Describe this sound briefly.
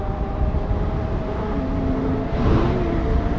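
A 72-volt e-bike's 12 kW hub motor whining steadily while riding, its pitch drifting slightly with speed.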